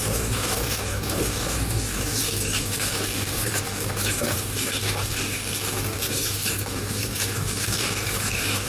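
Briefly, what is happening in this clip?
Kitchen tap running into a plastic bowl of raw chicken pieces in a stainless steel sink, with hands rubbing and sloshing the pieces in the water.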